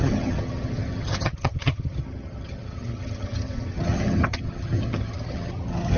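Car tyre rolling slowly over small objects on asphalt and crushing them, in several separate passes over the steady hum of the car's running engine. A quick cluster of sharp cracks about a second in is brittle white sticks snapping under the tyre.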